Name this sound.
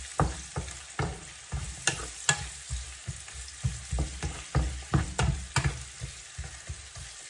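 frying pan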